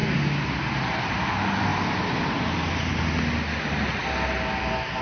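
A low, steady rumble of traffic and an approaching train, with a vehicle passing at the start, its pitch dropping as it goes by. About four seconds in, the distant horn of the Amtrak Auto Train's locomotive begins to sound: a steady chord of several notes.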